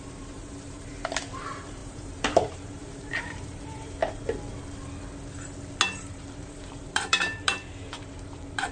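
A steel spoon stirring chopped carrots in a nonstick kadai, mixing in the salt just added. It clicks and scrapes against the pan at irregular moments, more often in the second half, over the soft sizzle of the vegetables cooking in a little water and a steady low hum.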